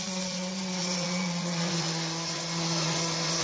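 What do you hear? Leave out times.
Random orbital sander running steadily, its motor humming under the scratch of the pad sanding a pine board over knots filled with glue and sawdust.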